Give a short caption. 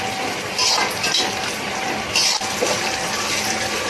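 Mutton liver gravy simmering in an aluminium kadai, with a metal spatula clinking and scraping against the pan a few times as it is stirred.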